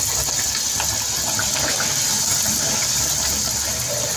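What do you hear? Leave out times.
Puris deep-frying in hot oil in a deep pan.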